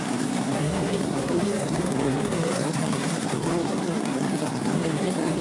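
Steady rush of wind and road noise at road speed, heard from a moving vehicle, with no distinct engine note standing out.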